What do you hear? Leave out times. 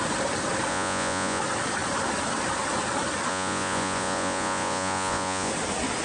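Valley stream water rushing steadily.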